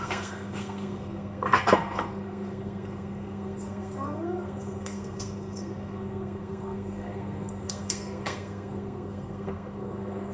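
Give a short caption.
A steady low hum under scattered light clicks and clattering knocks.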